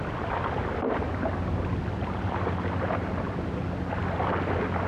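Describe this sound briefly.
Small waves lapping and washing over the rocks at the water's edge, a faint irregular splashing and trickling.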